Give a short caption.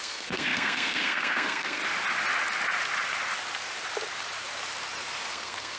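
Distant gunfire from an army firing range.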